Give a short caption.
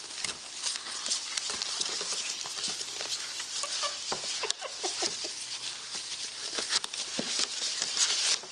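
Seventeen-day-old Shih Tzu puppies scuffling and scratching about as they play, a steady crackle of small scrapes and ticks.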